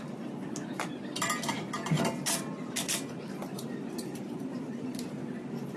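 Scattered metallic clinks and taps of tools and parts being handled at a car's front wheel hub, with a cluster of sharper clinks between about one and two and a half seconds in.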